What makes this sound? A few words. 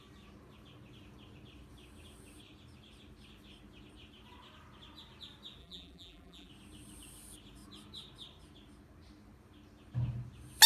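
frog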